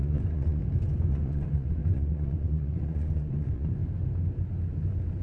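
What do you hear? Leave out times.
Vehicle driving on a dirt road, heard from inside: a steady low rumble of engine and tyres on the sandy surface.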